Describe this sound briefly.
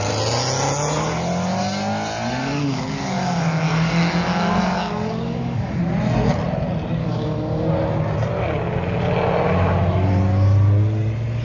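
Car engines revving again and again, each rev climbing sharply in pitch and dropping back, with engines running at a low steady note between the revs.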